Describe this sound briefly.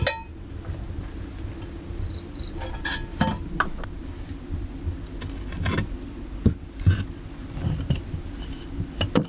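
Irregular knocks and clicks from work at close range over a steady low rumble, with short high insect chirps now and then.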